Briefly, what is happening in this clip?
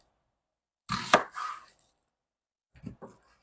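Red onion being peeled and cut with a chef's knife on a wooden cutting board: separate knife strokes that knock on the board.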